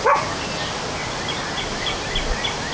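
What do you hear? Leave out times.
A dog barking in two bouts.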